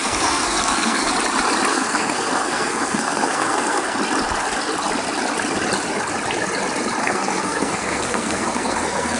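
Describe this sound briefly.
A small waterfall: water spilling over a low rock ledge into a pond, a steady rushing splash.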